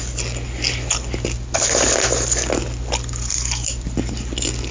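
Popcorn being chewed close to the microphone: irregular crisp crunches, with a denser run of crunching about one and a half seconds in.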